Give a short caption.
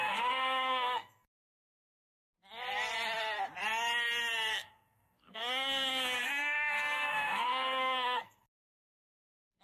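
Goat bleating over and over: quavering, wavering calls, some short and some drawn out, in groups separated by brief pauses.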